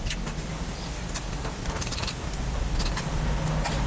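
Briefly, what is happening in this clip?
A knife cutting through a strip of old tyre rubber on a wooden block, with scattered sharp clicks and scrapes.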